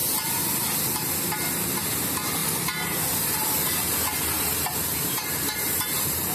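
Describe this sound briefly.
Butter and cumin seeds sizzling with a steady hiss on a hot flat iron griddle (tawa), with a steady low hum underneath.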